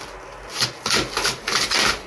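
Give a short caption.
A deck of Angel Dreams oracle cards being shuffled by hand: a run of quick, light card clicks and flicks.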